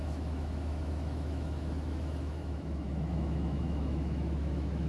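Steady in-flight cabin noise of a jet airliner: a loud, even low rumble of engines and airflow with a hiss above it. The rumble shifts slightly about halfway through.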